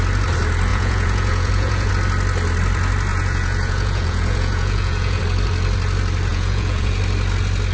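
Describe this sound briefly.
Komatsu D20P bulldozer's diesel engine running steadily.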